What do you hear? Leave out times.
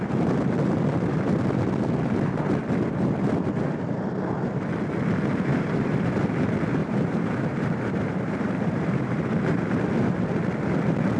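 Steady wind rush over the microphone mixed with road and engine noise from a Suzuki Burgman 650 maxi-scooter on the move.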